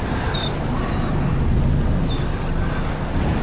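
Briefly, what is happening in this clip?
Wind buffeting the microphone and choppy sea water sloshing around a small boat. Faint, short, high calls of seabirds are scattered throughout.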